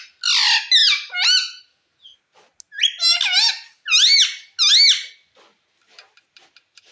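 Indian ringneck parakeet calling: a quick run of shrill squawks and whistled notes, a short pause, then four loud rising calls in a row. Faint clicks follow near the end.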